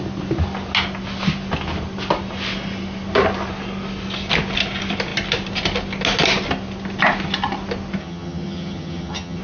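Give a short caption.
Food processor pulsed in short bursts, its blade chopping fresh cranberries and raisins with a clattering rattle; the bursts come in clusters.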